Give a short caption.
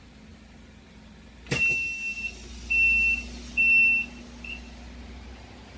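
Cab of a Scania K320IA articulated bus with the engine idling low.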